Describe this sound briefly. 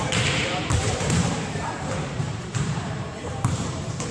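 Basketballs bouncing irregularly on a hardwood gym floor during a drill, with scattered voices of players in the background.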